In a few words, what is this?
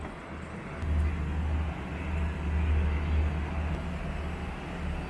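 diesel train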